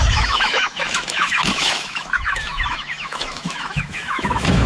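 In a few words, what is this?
chicken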